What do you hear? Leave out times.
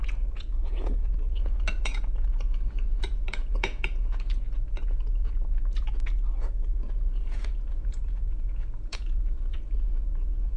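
Close-miked chewing and crunching of raw tomato and onion salad and soup, with many small wet clicks of the mouth.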